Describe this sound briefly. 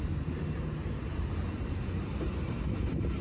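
Sydney Trains C set double-deck electric train, a chopper-controlled set, running past close by with a steady low hum.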